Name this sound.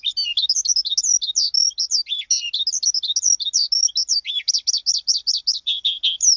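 birds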